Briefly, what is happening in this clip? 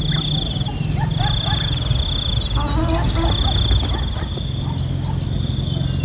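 Early-morning countryside ambience.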